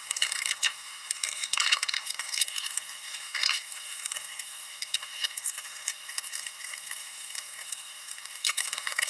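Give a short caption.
Irregular small metal clicks, taps and scrapes of hands working on an old vacuum tube amplifier chassis: tubes being pulled from their sockets and screws taken out with a screwdriver.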